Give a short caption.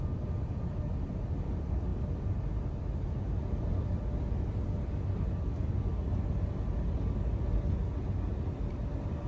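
Steady low rumble of a vehicle under way, with a faint even hum over it and no change in pace.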